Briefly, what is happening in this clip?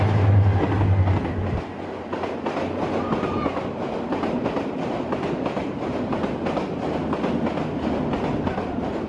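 A diesel-hauled express passenger train passes close at speed.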